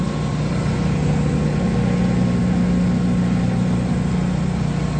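RMF MB2000 stainless paddle blender running, its two 15 HP electric motors and paddle drive giving a steady low hum with a faint high whine above it.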